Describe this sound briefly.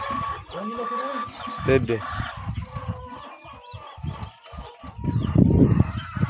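Chickens in the background.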